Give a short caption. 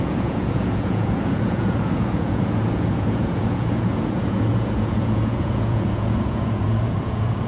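Railway station ambience: a steady low hum with a background rumble, and no train passing close by.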